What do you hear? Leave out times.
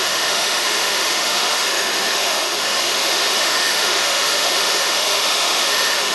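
A steady, loud rushing noise like an air blower running, unchanging throughout, with a faint high steady tone running through it.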